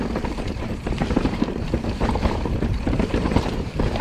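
Forbidden Dreadnought full-suspension mountain bike rolling fast down rocky singletrack: a steady low rumble of tyres on dirt and stone, with many small clattering knocks as the bike rattles over rocks and roots.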